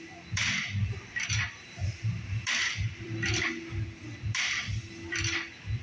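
Cable tricep pushdown reps on a gym cable machine: four reps about two seconds apart. Each rep brings a sharp, noisy burst followed by a smaller one, from the weight stack and cable moving and the lifter's effort.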